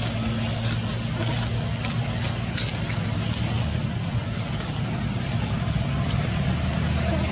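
Steady low engine hum, like a motor idling, with a constant thin high-pitched whine above it and a few faint ticks.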